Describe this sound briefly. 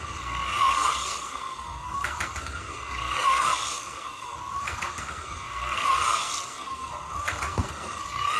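Electric motors of toy slot cars whining as they run round a plastic track.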